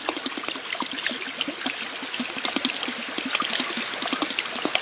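Water trickling and splashing steadily into a small pond, a constant patter of small splashes and drips.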